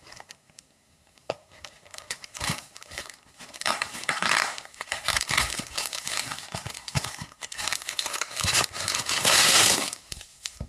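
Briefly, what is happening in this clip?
Cardboard snack boxes being torn open by hand, and the individually wrapped snacks in crinkly plastic and foil packets rustling as they are tipped out onto a pile. The sound comes in irregular bursts with short pauses between them.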